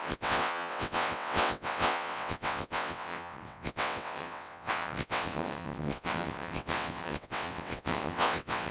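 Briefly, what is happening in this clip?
Rapid handgun fire from several shooters at once, dozens of overlapping shots in quick strings.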